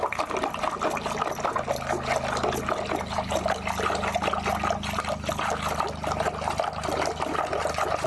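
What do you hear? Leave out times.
Wooden churning stick (ravi) spun back and forth in thick mango pulp in a clay pot: continuous fast wet sloshing and splashing as the aamras is churned to dissolve the sugar.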